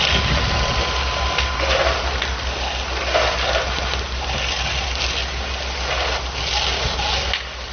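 Fire engine running steadily with a low rumble, with faint distant voices; a sharp click about seven and a half seconds in.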